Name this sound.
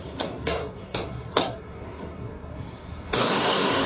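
cordless drill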